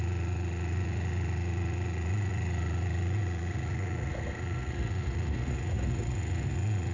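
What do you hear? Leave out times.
DC motor and its coupled DC generator running steadily at about 1500 rpm.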